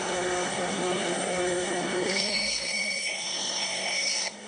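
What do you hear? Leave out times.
A 1978 Duracraft half-horsepower bench grinder runs with a steady motor hum while metal is ground against its wheel, giving a harsh high grinding noise in several passes with short breaks.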